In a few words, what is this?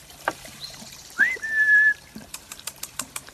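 whistle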